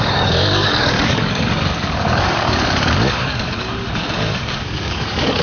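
Enduro dirt-bike engines racing, revving and accelerating on the throttle, with a sharp rise in engine pitch a little past two and a half seconds in.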